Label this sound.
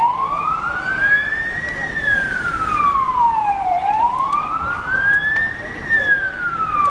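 siren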